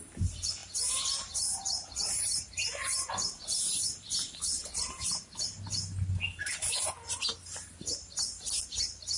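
Rooster pecking raw rice grains off a concrete floor: a steady run of quick, light taps of its beak, about three a second.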